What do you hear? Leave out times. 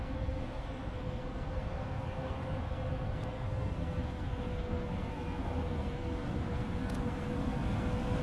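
EP09 electric locomotive hauling a passenger train departs and passes close by.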